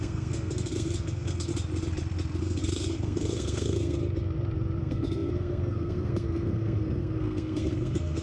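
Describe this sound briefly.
Trail motorcycle engine running over rough ground, its revs rising and falling, with rattling and scraping from the bike.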